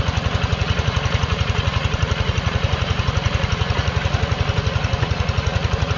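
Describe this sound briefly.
Kubota two-wheel hand tractor's single-cylinder diesel engine running steadily under load with a fast, even firing beat as its cage wheels work through paddy mud.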